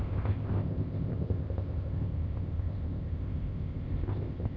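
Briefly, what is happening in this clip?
Vehicle on the move: heavy wind noise on the microphone over a steady low engine rumble, with scattered short knocks.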